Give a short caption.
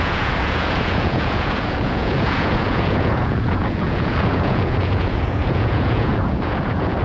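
Yamaha XT250's air-cooled single-cylinder engine running under way, with wind rushing over the microphone.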